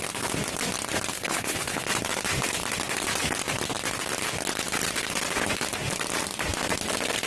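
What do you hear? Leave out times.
A large fire of burning paper offerings and a wooden ritual boat, crackling and popping densely and without pause.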